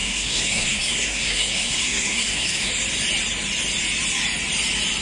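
Steady high outdoor hiss with faint distant voices.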